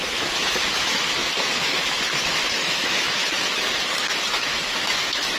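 Light rain falling steadily, an even hiss with a few scattered drips ticking through it.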